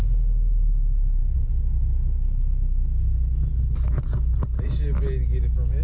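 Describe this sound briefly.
Steady low engine and road rumble inside a moving vehicle's cab as it rolls slowly over a rough lot.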